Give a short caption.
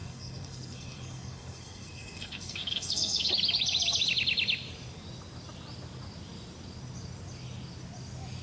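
A flock of young chickens peeping and chirping.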